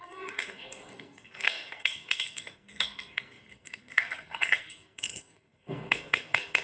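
A steel padlock and its keys handled on a hard tabletop, with irregular metallic clinks and clicks. After a short break near the end come quick, evenly spaced clicks, about five a second.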